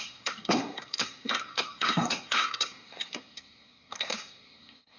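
Sharp metal-on-metal clicks and taps with a short ring, about two or three a second, then a quick pair about four seconds in. They come from a socket and shop-press ram knocking against a turbo bearing housing while the oil restrictor is pressed in.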